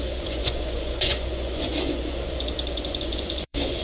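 Computer mouse clicking: a few single clicks, then a rapid run of about ten clicks in a second near the end, over a steady low room hum. The audio drops out for an instant just before the end.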